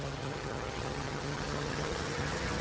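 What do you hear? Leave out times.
Onboard sound of an 800mm foam RC Corsair in flight: its electric motor and propeller whining, the pitch rising and falling with the throttle, over a steady rush of wind on the microphone.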